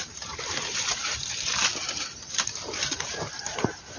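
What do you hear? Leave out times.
Dry leaf litter rustling and crackling, with hands scratching and scraping in dry soil in an irregular run of small clicks.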